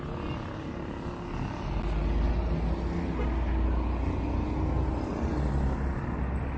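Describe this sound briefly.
City street traffic.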